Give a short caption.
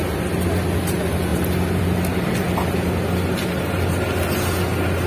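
Steady low engine drone from a large container ship and its assisting tugboats passing close by, a deep even hum with no breaks.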